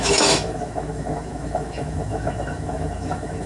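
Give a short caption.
Knocks and clatter of kitchen things being handled during cleaning.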